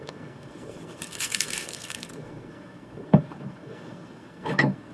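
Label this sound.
seasoning shaker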